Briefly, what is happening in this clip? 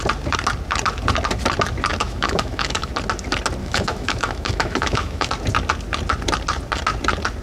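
Horse-drawn cart on the move: a continuous, fast clatter of hoof clip-clops over a steady low rumble.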